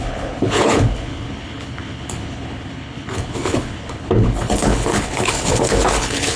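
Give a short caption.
A sealed trading-card box being opened and its contents handled. Scattered taps and clicks of cardboard and hard plastic card holders.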